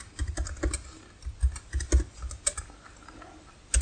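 Typing on a computer keyboard: a run of irregular keystrokes, with one louder key strike about four seconds in.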